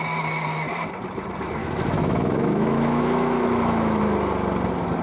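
DuroMax XP9000iH dual-fuel inverter generator's 459cc engine, just started on propane with its electric start button. It catches right away, speeds up about two seconds in, then drops back and settles to a steady run.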